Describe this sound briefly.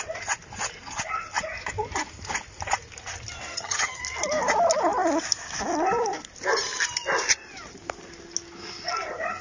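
Pets calling: a few drawn-out falling cries.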